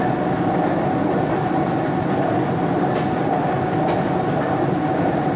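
Stockholm metro train running, heard on board: a steady rumble with a held tone and faint clicks now and then.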